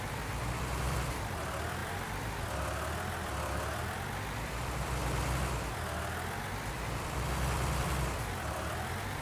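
Tractor engine sound, most likely a recorded engine track rather than the toy itself. It runs steadily with a regular rise and fall about every two seconds, in a repeating pattern.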